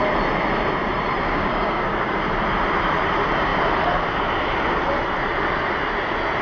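Boeing 747-400 freighter's four jet engines running as the aircraft rolls past on the ground: a loud, steady rush of engine noise.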